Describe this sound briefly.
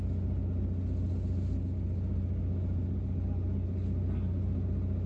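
Steady low rumble and drone of a moving passenger train, heard from inside a former Japanese National Railways coach.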